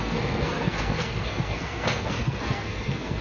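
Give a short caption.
Passenger train running, heard from inside a carriage at an open barred window: a steady rumble of wheels on the track.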